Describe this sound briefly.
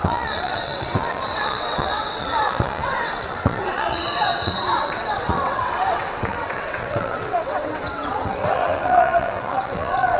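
Basketball game in a large gymnasium: basketballs bouncing on the hardwood court amid the indistinct chatter and calls of players and spectators, echoing in the hall, with a few short high-pitched squeaks.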